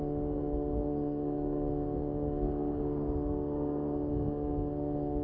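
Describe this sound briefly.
BMW S1000R's inline four-cylinder engine at a steady motorway cruise, holding one constant pitch under wind and road noise.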